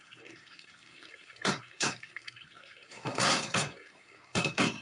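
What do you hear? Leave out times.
Tomato fish stew simmering in a stainless steel pot with a steady soft bubbling and sizzling.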